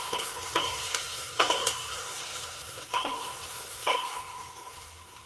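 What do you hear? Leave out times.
Freshly added sliced onions sizzling in hot ghee in a steel pot, stirred with a spatula that scrapes and knocks against the pot.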